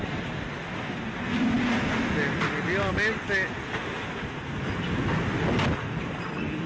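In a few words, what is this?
wind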